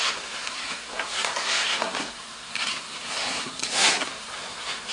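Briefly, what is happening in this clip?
Rustling and rubbing handling noises: a string of short, irregular swishes and scrapes.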